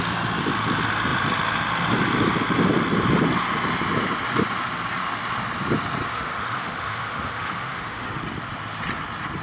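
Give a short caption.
Kubota M6040SU tractor's diesel engine running steadily under load as it pulls a rotary tiller through dry field soil, with irregular low thumps throughout.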